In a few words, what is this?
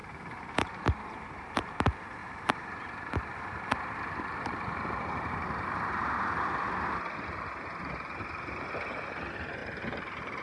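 tractor engine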